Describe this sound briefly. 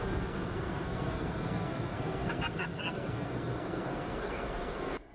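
Automatic car wash air-dryer blowers running, heard from inside the car.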